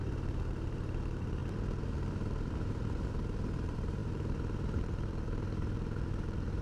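1988 Harley-Davidson Heritage Softail's 1340 cc Evolution V-twin running steadily as the sidecar outfit is ridden, with a slight change in the engine note about a second in.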